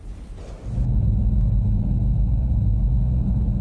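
A steady, deep low rumble sets in about a second in and holds, with a faint thin hum high above it.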